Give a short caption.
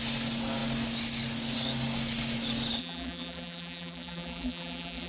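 Walk-in cooler condensing unit running: a steady hum from the compressor under a continuous hiss, with a few light knocks of hoses and gauges being handled.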